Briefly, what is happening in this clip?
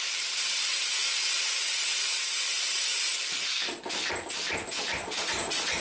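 Homemade pneumatic power hammer with a steam-hammer linkage: a loud steady hiss of exhausting compressed air, blamed on an exhaust muffler whose threads don't hold.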